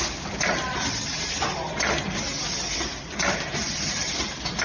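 Automatic four-side-sealing pouch packing machine running with a steady mechanical noise and a sharp clack repeating about every one and a half seconds.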